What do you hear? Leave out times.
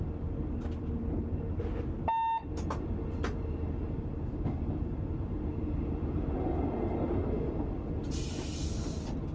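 X72500 diesel railcar heard from the driver's cab.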